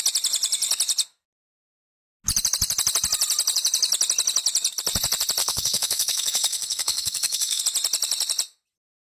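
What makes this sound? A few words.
songbird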